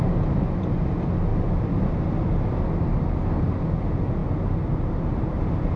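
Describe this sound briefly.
Inside the cabin of a 2016 VW Passat B8 with the 2.0 TDI four-cylinder diesel, cruising on a motorway at about 125–138 km/h: a steady mix of engine drone, tyre roar and wind noise.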